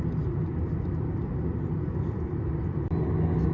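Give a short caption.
Cabin noise of a Boeing 737-800 taxiing: a steady low rumble of its CFM56 engines at taxi power, heard through the cabin at a window seat over the wing.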